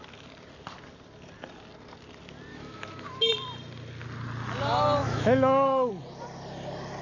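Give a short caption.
Steady road noise from a bicycle ride on a dirt road.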